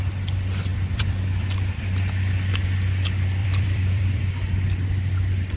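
A man chewing and smacking his lips on sticky caramelized-sugar sweet potato, making irregular sharp wet clicks, over a steady low hum.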